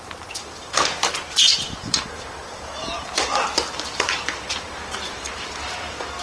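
Sharp knocks of tennis balls being struck and bounced on outdoor hard courts, spaced irregularly, the loudest about one and a half seconds in. Faint distant voices and a few short squeaks are also heard.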